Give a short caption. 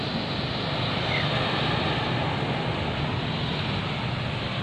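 Small waves washing over the stones and pebbles at the water's edge as a steady rush, with wind on the microphone.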